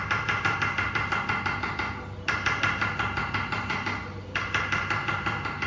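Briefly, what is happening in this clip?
Kitchen knife rapidly chopping red peppers on a wooden cutting board.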